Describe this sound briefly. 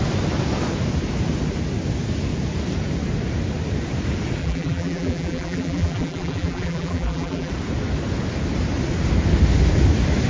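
Rough sea surf washing against a rocky shoreline, mixed with wind buffeting the microphone.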